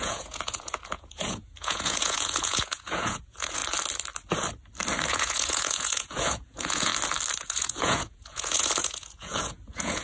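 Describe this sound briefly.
Crunch slime made with bingsu beads and microbeads, squeezed and kneaded by hand, giving dense crackling and popping. The sound comes in bursts with short breaks between squeezes.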